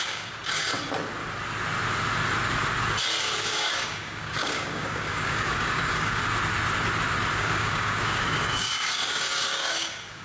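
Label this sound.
table saw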